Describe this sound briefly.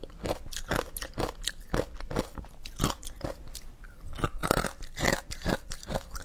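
Shaved ice coated in matcha powder being bitten and chewed: a dense, continuous run of crisp crunches as the ice breaks between the teeth.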